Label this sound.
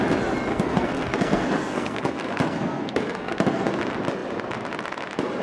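fireworks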